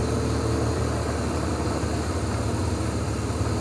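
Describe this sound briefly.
Motorcycle engine running steadily at low speed on a gravel road, picked up by a helmet-mounted camera.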